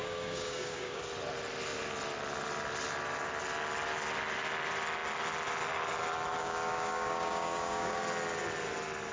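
eLazair twin electric-motor ultralight flying overhead: a steady hum of its two motors and propellers, with a pair of close tones, growing louder toward the middle and dropping slightly in pitch near the end as it passes, then fading.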